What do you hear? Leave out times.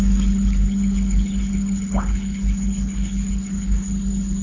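Steady high-pitched drone of insects in the swamp over a steady low hum.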